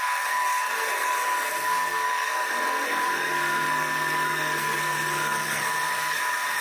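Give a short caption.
Sieg SX2P mini mill running with a steady high whine while a drill bit cuts into a metal flywheel held in a machine vise.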